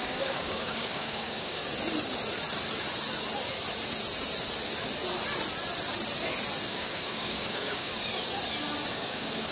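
Chorus of cicadas: a steady, high, even buzz with no breaks.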